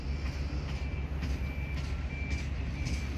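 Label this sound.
reversing alarm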